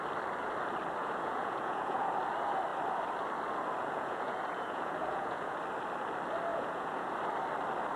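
A large theatre audience applauding steadily.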